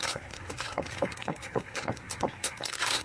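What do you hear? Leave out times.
Fingers pressing and patting stuffed dough flat on greased butter paper.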